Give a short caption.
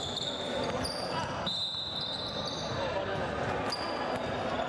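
Basketball game on a hardwood court: the ball bouncing, short high-pitched sneaker squeaks, and players' and onlookers' voices, all echoing in a large gym hall.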